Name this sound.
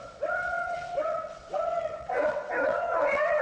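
beagle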